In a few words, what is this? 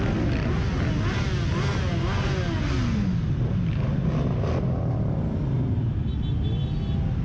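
motorcycle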